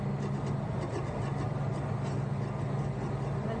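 Lorry's diesel engine running steadily at low revs, heard from inside the cab, a constant low hum while the truck creeps forward.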